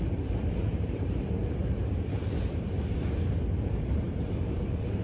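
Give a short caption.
R68 subway car running at speed, heard from inside: a steady rumble with wheels clattering over rail joints.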